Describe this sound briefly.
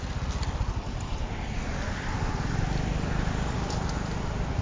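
A motorbike engine passing on the road over a steady low rumble.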